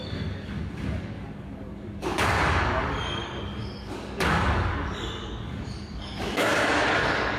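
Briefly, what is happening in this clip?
Squash ball strikes during a rally: sharp smacks of racket on ball and ball on the court walls, each ringing on in the echoing court.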